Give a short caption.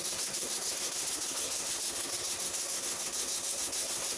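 Singer 7-57 heavy-duty industrial sewing machine.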